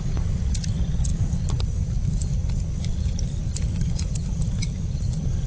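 Wood fire burning in a fire pit: irregular sharp crackles and pops over a steady low rumble.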